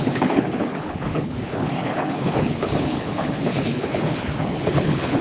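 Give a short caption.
Container flatcars of a freight train rolling past close by, wheels clattering over the rail joints, with a few brief high-pitched wheel squeals.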